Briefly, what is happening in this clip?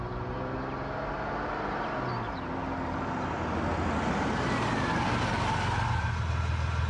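Car driving up and stopping with its engine running.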